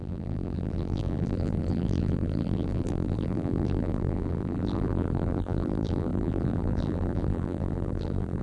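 Steady low outdoor background rumble with faint, short bird chirps scattered through it; the sound drops out briefly just after the start and fades back in.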